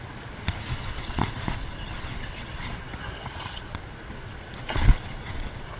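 Close splashing and rustling at the water's edge, with several small knocks and one loud thump about five seconds in, as the camera is handled or bumped.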